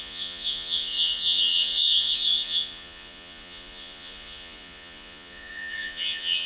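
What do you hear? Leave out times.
Songbirds singing in a wilderness field recording.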